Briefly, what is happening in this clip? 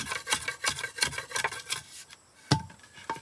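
Hand tool rasping on bamboo in rapid repeated strokes, as in sawing or filing it down, with a few short pauses.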